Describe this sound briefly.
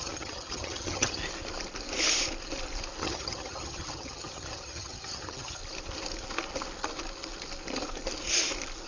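Mountain bike climbing a loose, rocky dirt trail: tyres crunching over stones and the bike clicking and rattling, under a steady low rumble of wind on the microphone.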